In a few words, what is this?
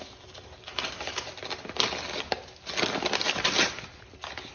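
paper bag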